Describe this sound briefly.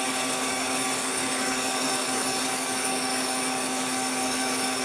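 Homemade CNC router's spindle motor running steadily as its bit cuts through fibreglass sheet: a constant, unchanging whine with no pauses.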